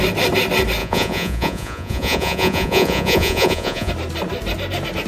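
Coping saw cutting across a wooden board with quick, steady back-and-forth strokes, a rasping sound on every stroke.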